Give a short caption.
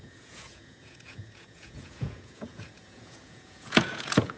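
Open-end wrench clicking and knocking on the brake light switch of an old Willys CJ2A brake master cylinder as the switch is unscrewed, the cylinder shifting on a wooden bench. Irregular metal clicks and knocks, with a few louder ones spread through.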